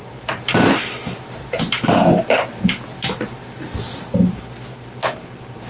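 Plastic water bottles being handled on a table: scattered light taps, crinkles and knocks of thin plastic, the loudest about a second in and another sharp one about five seconds in.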